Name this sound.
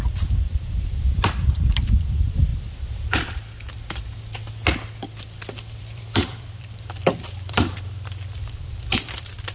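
axe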